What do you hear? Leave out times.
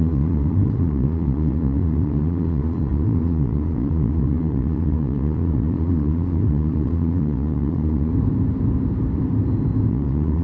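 Cabin noise of a Boeing 737-800 airliner descending on approach: its CFM56-7B engines give a steady low drone over the rush of air past the fuselage, with two steady hums and no change in pitch or level.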